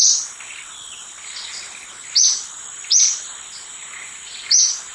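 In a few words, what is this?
bird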